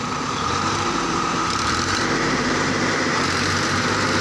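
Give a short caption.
Sonalika DI 745 III tractor's diesel engine running under load while the tractor is stuck in deep paddy-field mud, its revs rising and falling several times.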